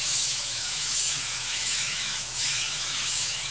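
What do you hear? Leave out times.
Omni 3000 airbrush hissing steadily as it sprays a light guide circle of paint onto a t-shirt, the hiss swelling and easing a little as the strokes go round.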